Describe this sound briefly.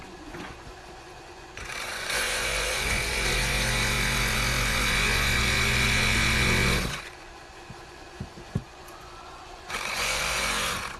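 Milwaukee cordless reciprocating saw cutting into the plastic body of a Mikuni lawn-mower pulse fuel pump, run in repeated bursts.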